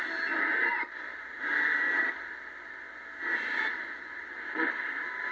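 Cobra 148 GTL CB radio fitted with a DDS VFO kit, receiving AM in the 31-metre shortwave broadcast band while being tuned upward in 10 kHz steps. Thin broadcast audio comes and goes in short stretches between patches of static as stations pass.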